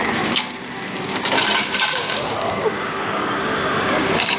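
Copper coins clinking as they are fed into a coin-pusher arcade machine and drop onto the coin pile, in single clinks and short clusters, over steady arcade background noise.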